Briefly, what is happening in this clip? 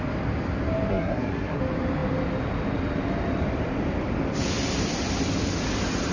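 Steady low rumble of a subway train standing at a station platform.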